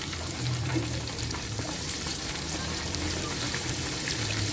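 Chicken leg pieces deep-frying in hot ghee in a metal karahi on a low flame: steady sizzling with fine crackles and pops, over a low hum.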